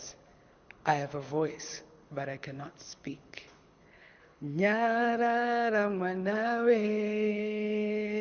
African Collection, National Gallery, Harare, Zimbabwe - Blackheat sings in the African Collection...
Nancy Mukondyo aka Blackheat DeShanti recites a poem in the African Collection of the National Gallery of Zimbabwe Harare. She walks and dances around the display while reciting…
Blackheat DeShanti is a Harare performance poet often also presenting her work with her band.
16 October 2012